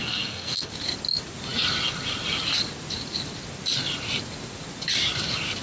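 Spinning reel cranked in short spurts while a metal jig is worked: irregular scratchy rasps, roughly one every second, over faint hiss.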